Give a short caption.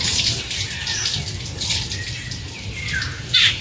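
Birds calling.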